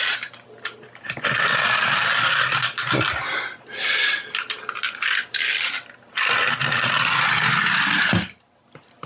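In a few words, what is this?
wind-up toy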